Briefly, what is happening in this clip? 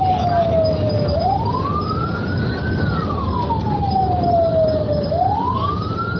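A wailing siren.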